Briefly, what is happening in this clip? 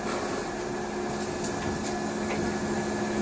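Inside a trolleybus on the move.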